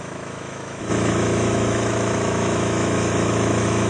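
Small outboard motor pushing a trimaran sailboat in calm water, running at a steady speed and getting louder about a second in.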